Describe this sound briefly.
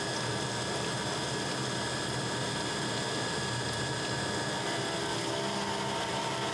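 CNC milling machine cutting a solid steel part under flood coolant: a loud, steady machining sound with several held whining tones over a spraying hiss.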